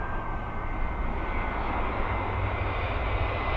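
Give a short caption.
Airbus A321 airliner on final approach. Its jet engines grow steadily louder as it closes in.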